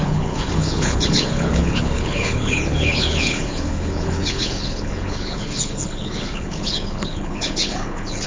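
Small birds chirping in short, scattered calls, with a quick run of repeated notes about two and a half seconds in, over a faint outdoor background.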